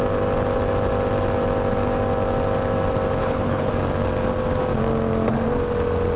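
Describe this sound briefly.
Yamaha R7's 689 cc parallel-twin engine through a TOCE full-system exhaust, running under way at a fairly steady speed.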